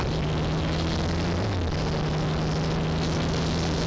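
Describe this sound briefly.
Triumph Trophy motorcycle engine running at road speed, buried in loud wind buffeting on the microphone. The engine note steps up and down in pitch a few times.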